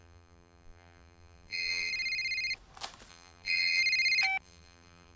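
Mobile phone ringing: two trilling rings of about a second each, with about a second between them.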